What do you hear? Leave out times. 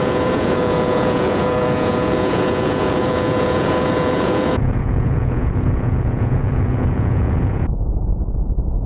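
Inline-four engine of a 2014 Kawasaki ZX-6R with an M4 Street Slayer carbon fiber exhaust, running flat out in fifth gear at high speed, with wind rush.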